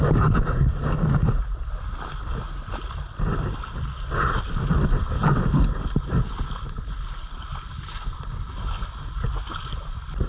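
Legs wading through shallow river water, sloshing and splashing in uneven surges with each stride, with wind rumbling on the microphone underneath.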